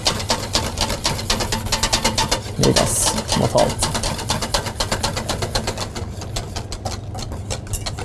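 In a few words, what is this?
whisk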